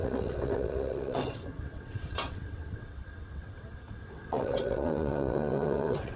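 Electric rebar bending machine bending steel rebar into stirrups. Its geared turntable whines in short spells of a second or two, starting and stopping about every three seconds, with sharp metal clanks between spells.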